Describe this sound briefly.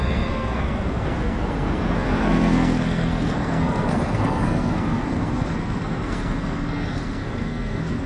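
Street traffic on a cobblestone street: a city bus and cars drive by with a steady engine drone and tyre rumble.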